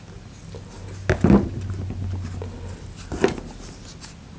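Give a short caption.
A plastic glue bottle and a paper motor-mount tube handled on a cutting mat.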